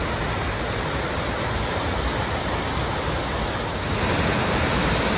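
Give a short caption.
Waterfall rushing: a steady roar of falling water that grows louder in steps as the falls are approached.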